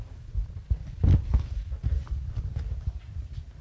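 Low, irregular rumbling and soft thumps of noise on the microphone, with no speech.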